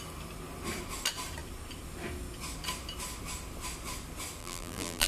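Irregular metallic clicks and clinks of a socket wrench on a pickup's wheel lug nuts as they are loosened, several a second, with a sharper clack about four and a half seconds in.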